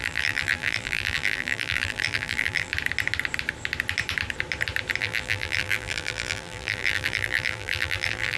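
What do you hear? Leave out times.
Jris65 custom mechanical keyboard being typed on quickly and continuously: KTT Cabbage switches lubed with 205g0, in a POM plate with foam, under PBT keycaps, giving a dense run of key clacks. There are a few brief pauses.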